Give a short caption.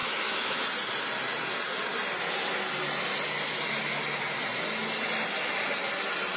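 Aircraft engine running with a steady, loud rushing noise, even throughout with no rise or fall in pitch.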